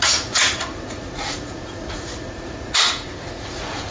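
Sharp metallic clicks and clacks of a Black Aces Pro Series X semi-automatic 12-gauge shotgun's action being worked by hand while snap-cap dummies are loaded: three quick clicks in the first second, then one louder clack about three seconds in.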